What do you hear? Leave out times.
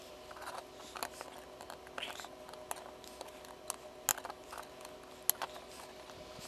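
Flush cutters snipping off the excess wire leads of components soldered to a circuit board: faint, sharp clicks at irregular intervals, with light handling noise.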